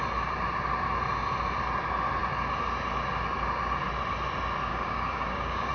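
Electric heat gun running steadily, its fan and blowing air making an even, unchanging whir.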